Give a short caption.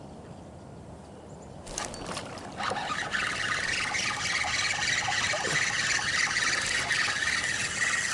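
Spinning reel cranked steadily on the retrieve, a whirring whine that wavers with each turn of the handle, starting just after a cast.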